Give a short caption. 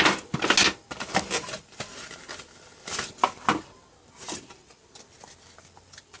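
Packaging being handled.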